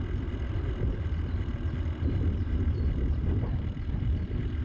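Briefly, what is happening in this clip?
Steady low rumble of riding a bicycle: wind and rolling noise on the microphone.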